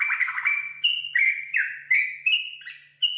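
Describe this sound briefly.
Yellow-vented bulbul (trucukan) singing fast runs of short, bubbling notes.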